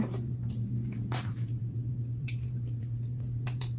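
A few sharp plastic clicks and taps as a mini heat press is set down on its plastic base and a warm acrylic keychain blank is picked up and handled, several in quick succession near the end, over a steady low hum.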